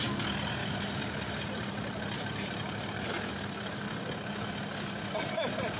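An engine idling steadily with a constant low hum.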